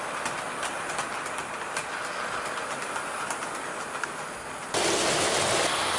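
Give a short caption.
Model train running on the layout track: a steady rolling rumble with scattered sharp clicks from the wheels on the rails.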